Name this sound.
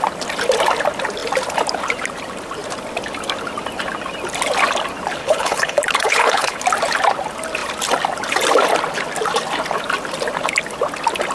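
water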